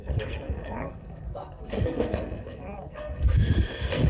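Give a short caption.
Knocks and bangs on corrugated metal roofing sheets as roofers step and work on them, with voices talking now and then.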